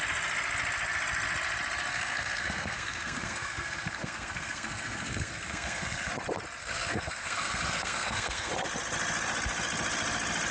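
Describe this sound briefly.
Ford 1100 compact tractor's small diesel engine idling steadily, growing louder as the close-ups reach the engine bay.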